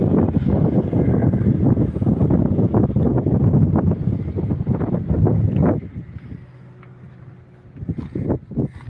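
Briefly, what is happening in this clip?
Wheel loader's diesel engine running steadily.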